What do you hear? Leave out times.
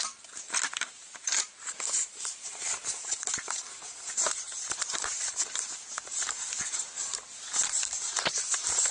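Handling noise of small hard objects.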